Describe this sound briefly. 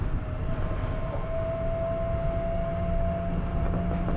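Interior of an Osaka Metro New Tram car in motion: the rubber-tyred automated car gives a continuous low rumble.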